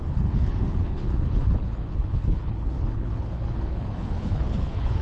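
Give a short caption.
Motor traffic passing on a city road, with low wind rumble on the microphone of a moving bicycle.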